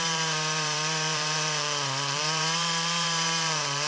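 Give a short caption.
G444 clone chainsaw (a copy of the Stihl MS 440) running flat out while cutting a big green hardwood log on a 36-inch bar with full-chisel chain.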